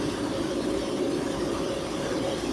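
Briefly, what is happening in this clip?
Cooling fans of several running GPU mining rigs whirring together in a steady wash of air noise, with a steady whine over it.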